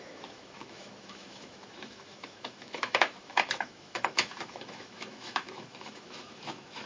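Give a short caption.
Irregular small clicks and scrapes of a screwdriver working the screws of a Lucas ACR alternator's plastic end cover as the cover is pressed and fastened into place.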